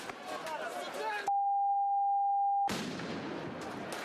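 Crowd noise from a street clash with riot police: many voices shouting, with scattered sharp knocks. About one and a half seconds in, all other sound is cut out for about a second and a half by a steady, high censor bleep tone.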